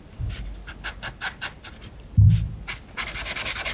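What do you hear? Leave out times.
Ecoline brush-pen marker dabbing and stroking on watercolour paper in many short, scratchy strokes.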